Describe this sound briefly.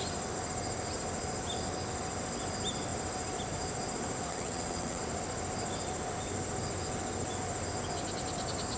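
Crickets chirping steadily at a high pitch.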